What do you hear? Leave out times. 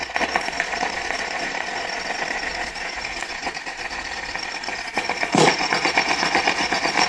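VEF Spidola 230-1 radio's speaker hissing and crackling with static between stations as it is tuned by hand.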